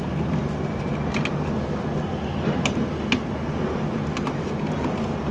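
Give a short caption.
A few light clicks of wire connectors and terminals being handled, over a steady low hum.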